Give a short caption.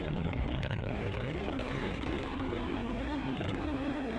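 Motocross bike engine running hard, heard from a camera on the bike, its pitch rising and falling over and over as the rider works the throttle and gears.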